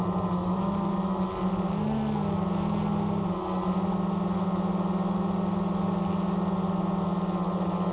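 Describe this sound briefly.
Blade 350 QX3 quadcopter's motors and propellers buzzing steadily in flight, heard through the GoPro mounted on the drone.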